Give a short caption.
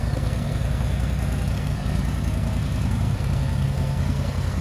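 2018 Polaris Sportsman 850 ATV's parallel-twin engine idling steadily.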